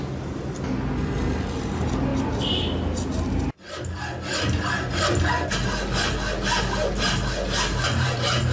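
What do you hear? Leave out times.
Hacksaw cutting through a weathered wooden block held in a bench vise.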